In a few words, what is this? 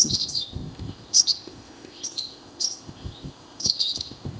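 bird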